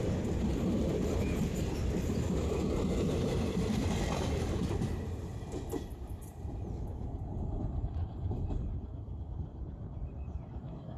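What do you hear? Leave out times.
Express train coaches rolling past, their wheels clattering over the rail joints.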